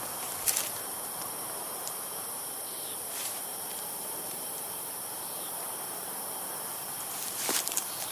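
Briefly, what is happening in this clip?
Night insects, crickets, keep up a steady chorus of several high-pitched trills, with a few faint clicks and rustles from footsteps and gear.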